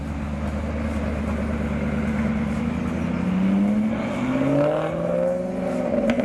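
Car engine running steadily, then pulling away from about two and a half seconds in: the pitch climbs, drops back and climbs again, as at a gear change.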